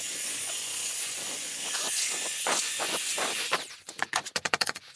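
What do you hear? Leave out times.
Corded mixing drill turning a mud-mixer paddle through thick sand-mix mortar in a bucket, running with a steady motor whine.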